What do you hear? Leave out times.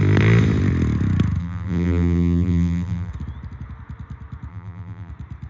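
Suzuki DR650 single-cylinder four-stroke with an unbaffled Screaming Demon exhaust, heard from about 25 m away, revved in three groups of sharp blips that each rise and fall in pitch, dropping back to a steady idle between the groups.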